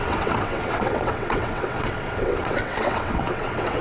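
Die-cut cardstock box being handled and pressed into shape by hand: irregular light clicks and taps of card against card.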